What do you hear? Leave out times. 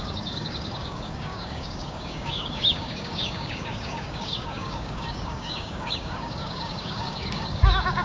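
Many birds calling over one another, with quick repeated call series, over a steady low rumble.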